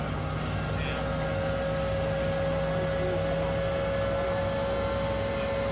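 M1A2 Abrams tank's Avco Lycoming AGT1500 gas turbine running with a steady aircraft-like whine over a dense rushing noise. A single short knock sounds near the end.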